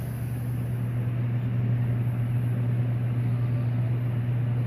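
Steady low hum with an even hiss: a large building's air-handling system running.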